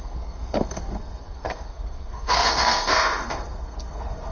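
Hands working on the plastic evaporator/heater case and wiring behind a stripped-out dashboard: a few light clicks and knocks, then about a second of loud scraping and rustling past the halfway point.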